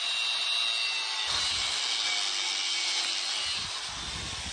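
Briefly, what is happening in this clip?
Angle grinder with a cut-off disc cutting through a rusty steel ball bearing, in two long cuts separated by a brief pause.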